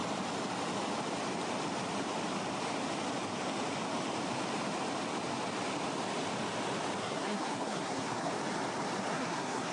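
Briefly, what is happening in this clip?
Mountain stream rushing over small rocky cascades: a steady, loud rush of white water.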